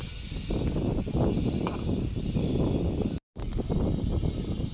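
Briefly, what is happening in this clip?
Loud, steady, low rumbling noise of wind buffeting the microphone outdoors, with a few faint short knocks.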